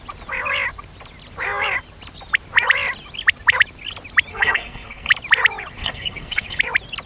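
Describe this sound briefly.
Rain quail calling.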